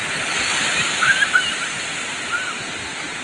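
Sea surf breaking and foam washing up a sandy beach, a steady hiss, with a few short high chirps over it around the middle.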